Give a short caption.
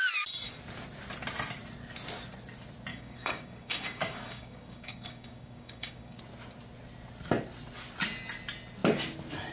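Light metallic clinks and clicks of hand tools and sheet-metal pieces being handled, over a faint steady low hum.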